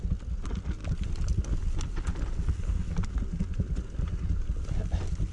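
Mountain bike riding down a rocky dirt trail: tyres rolling over stones and the bike rattling with frequent sharp knocks and clicks, over a heavy low rumble of bumps and wind on a handlebar-mounted action camera.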